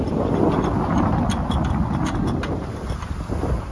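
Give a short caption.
Wind gusting on the microphone.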